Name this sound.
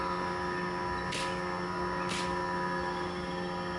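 birds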